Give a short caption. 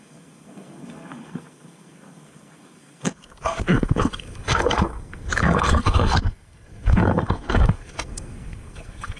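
Water sloshing and gurgling around a half-submerged action camera at the surface.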